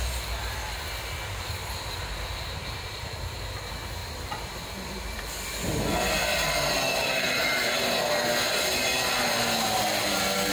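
Construction-site din. A steady hiss turns about five and a half seconds in into a louder, busier mix of shifting pitched sounds from work on the site.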